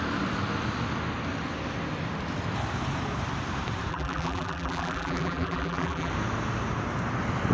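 Steady road-traffic rumble with wind noise on the microphone, and a brief louder bump just before the end.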